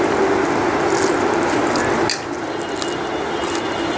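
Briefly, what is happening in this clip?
Fingers squishing and mixing rice with curry on a steel plate.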